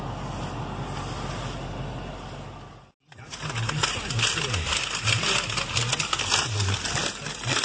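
Steady cabin noise of an idling Dodge Challenger, fading out about three seconds in. After a short break it gives way to rustling of a paper food bag, with low, indistinct voices underneath.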